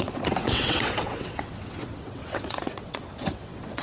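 Plastic wrapper of a Panini Prizm football card pack crinkling faintly as it is pulled open, then a scatter of light clicks and ticks as it is handled.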